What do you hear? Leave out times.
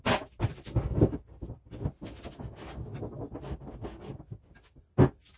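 Plywood shelf and scrap-wood spacers knocking and clattering against the plywood table frame as the shelf is shifted and set down: a string of sharp, separate wooden knocks.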